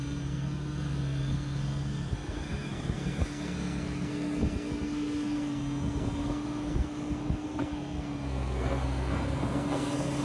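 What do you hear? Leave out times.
Massey Ferguson GC2300 compact tractor's three-cylinder diesel engine running steadily while it pushes slush with its front plow.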